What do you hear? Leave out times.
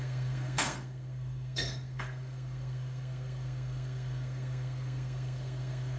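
Steady low hum of machinery running.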